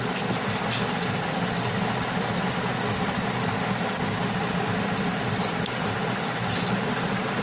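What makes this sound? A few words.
paper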